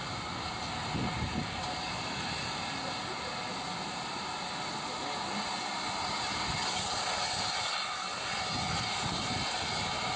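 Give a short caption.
Steam locomotive pulling away: a steady hiss of steam from the open cylinder drain cocks, with exhaust chuffs that grow stronger as it gets under way.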